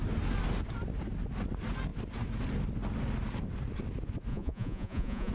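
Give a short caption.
Wind buffeting the microphone aboard a moving boat, in uneven gusts, over a steady low engine drone and water rushing along the hull.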